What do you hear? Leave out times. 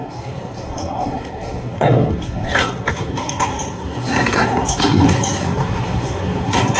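Hammer striking a cast-iron pump housing.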